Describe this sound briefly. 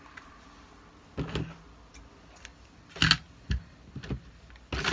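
Handheld hole punch snapping shut through a paper tag.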